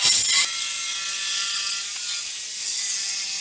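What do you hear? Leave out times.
Power saw running and cutting wood.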